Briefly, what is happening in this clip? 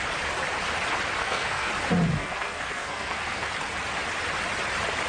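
Steady rushing of a river's falls and rapids.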